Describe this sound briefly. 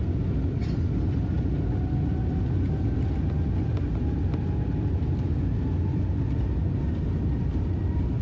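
Boeing 787-10 jet engines at takeoff thrust, heard from inside the cabin during the takeoff roll: a loud steady roar with a thin whine climbing slowly in pitch as the airliner gathers speed down the runway.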